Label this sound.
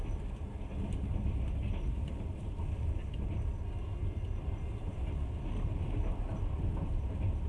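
train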